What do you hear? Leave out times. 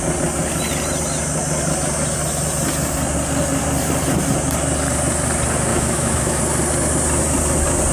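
Steady background noise: a constant low, engine-like hum under a high hiss that swells and fades.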